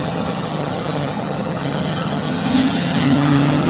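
Mitsubishi L200 pickup's engine pulling hard up a snowy slope, its pitch rising about three seconds in as the revs climb, over the rush of tyres spinning and throwing snow.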